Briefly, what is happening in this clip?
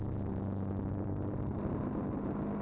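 KTM 1290 Super Duke R's V-twin engine running on track, heard from the bike. Its revs climb and fall over and over, with several quick pitch swings as it accelerates out of corners and slows into them.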